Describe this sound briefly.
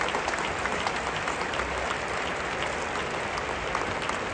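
Large stadium crowd applauding, a dense, steady clatter of many hands clapping.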